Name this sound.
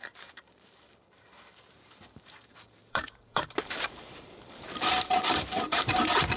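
drawknife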